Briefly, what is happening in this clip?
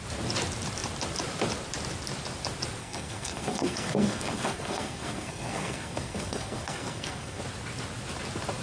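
Pet hedgehog chewing dry kibble from its bowl: faint, irregular crunches and clicks.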